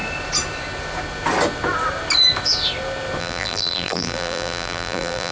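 Wild birds chirping and calling. Two sharp knocks, about one and three and a half seconds in, are high-heeled pumps stepping on the wooden deck boards; the second knock is the loudest sound.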